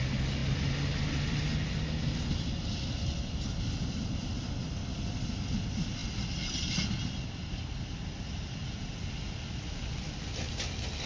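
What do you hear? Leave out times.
Phosphate freight train's hopper wagons rolling away on the rails, a steady running noise that slowly fades as the train recedes around a curve.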